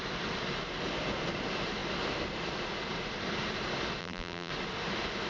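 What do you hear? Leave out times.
Steady rush of airflow in a Slingsby Capstan glider's cockpit on aerotow, mixed with the drone of the tow plane's engine ahead.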